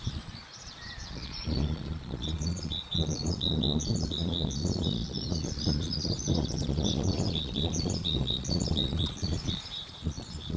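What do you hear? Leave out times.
Many small birds singing and chirping in a dense chorus.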